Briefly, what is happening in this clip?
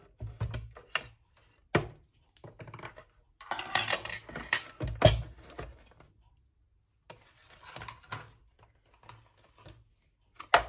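Hand-cranked die-cutting machine being set up and used: its fold-out platforms and acrylic cutting plates knocked and clicked into place with a series of separate knocks and short clatters.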